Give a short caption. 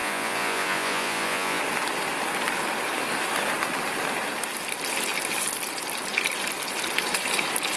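Rain pattering steadily on a tarp overhead.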